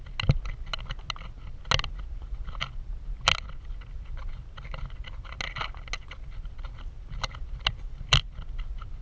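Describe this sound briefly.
Horse walking on a rocky dirt trail, hooves clicking and scraping on stones at an uneven pace over a steady low rumble.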